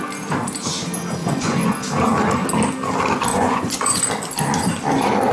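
Two dogs play-fighting, with growls and scuffling, loudest near the end.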